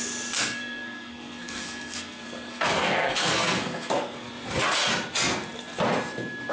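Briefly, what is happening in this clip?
MIG welder crackling in short bursts as it tacks and stitch-welds cracks in the thin sheet-steel front valance of an MGB: two single tacks.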